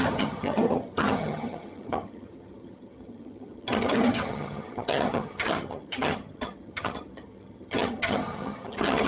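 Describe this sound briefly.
Flash Gordon pinball machine in play: bursts of sharp mechanical clacking from the ball striking the playfield parts and the coils firing, with short quieter spells between the bursts.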